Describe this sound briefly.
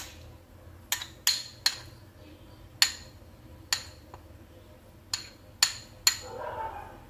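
A spoon clinking against a glass bowl as bird's eye chilli chutney is stirred with coconut oil.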